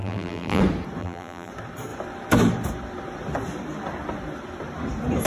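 Cornhole bean bags landing with three thuds on the wooden boards and deck, about half a second in, near the middle and near the end; the last is a bag landing on the near board.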